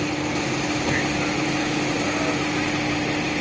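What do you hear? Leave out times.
A steady motor hum holding one constant pitch, under an even hiss.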